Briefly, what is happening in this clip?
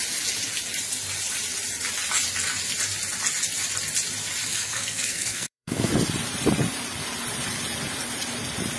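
Heavy rain pouring down, a dense steady hiss of falling water.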